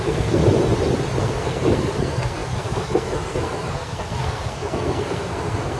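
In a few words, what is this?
golf club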